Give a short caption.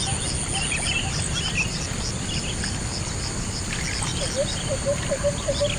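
Swamp chorus: insects trilling in a steady, evenly pulsing rhythm, a frog calling in runs of short notes, and birds chirping.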